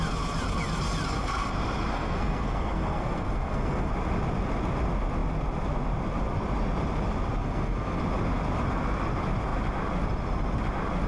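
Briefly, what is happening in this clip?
Steady low drone of a pickup at highway speed heard from inside the cabin: tyre roar, engine and wind noise with no breaks.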